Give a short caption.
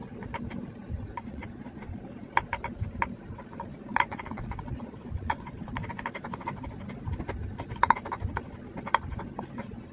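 Knife chopping on a cutting board.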